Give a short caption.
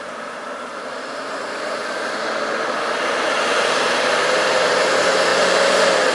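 Bus engines running close by in stopped traffic, growing steadily louder.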